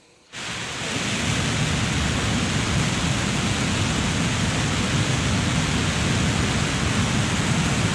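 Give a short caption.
Rocket engine test-firing on a test stand.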